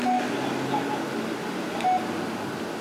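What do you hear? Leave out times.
Samsung Gusto 3 flip phone keypad beeps as its keys are pressed: three short beeps at one pitch.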